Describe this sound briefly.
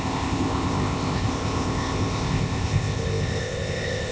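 An E.444R electric locomotive and its coaches passing close by at speed, with a steady rumble of wheels on the rails.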